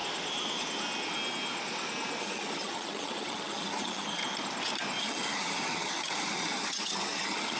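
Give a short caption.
Pliers twisting and snipping tie wire on a green-bamboo fence.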